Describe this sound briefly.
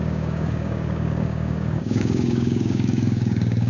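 Motorcycle engine of a tricycle (motorcycle with sidecar) running steadily on the road.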